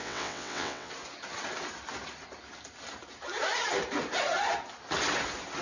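Disposable spray-protection coverall being handled: its fabric rustling as it is unfolded and shaken out, and its front zipper being pulled open, loudest about three and a half to four and a half seconds in.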